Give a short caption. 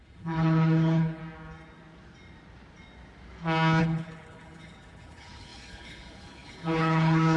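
Alco RS-32 diesel locomotive's air horn blowing a long blast, a short blast and a long blast, the close of a long-long-short-long grade-crossing signal.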